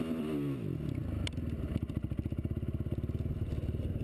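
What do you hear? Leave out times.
Four-wheeler engine heard from on board, revving up and down again and again as the quad is ridden.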